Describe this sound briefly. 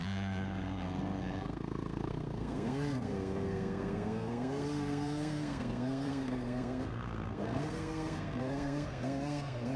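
Motocross bike engine revving hard and shifting gears on a dirt track.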